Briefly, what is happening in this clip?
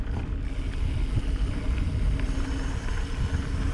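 Wind rumble on a small action camera's microphone and tyres rolling over dirt as a mountain bike descends singletrack; the noise swells and fades with speed.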